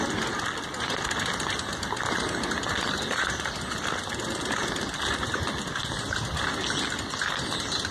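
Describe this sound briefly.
Footsteps on a dirt path: quiet, irregular light crunches and clicks.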